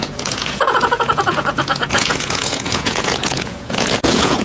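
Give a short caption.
Crackly crinkling of thin plastic snack wrappers, handled close to a small clip-on microphone, with brief vocal sounds in between.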